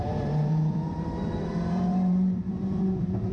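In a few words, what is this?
car engine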